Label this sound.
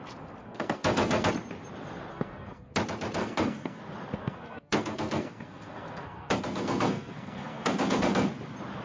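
machine gun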